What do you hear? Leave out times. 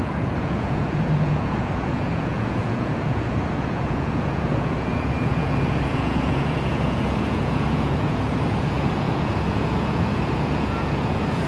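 Steady city street traffic heard from above: double-decker buses and cars running past in a continuous rumble.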